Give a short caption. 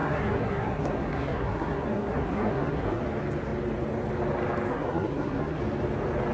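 Steady road traffic, the engines and tyres of passing vehicles making a continuous noise.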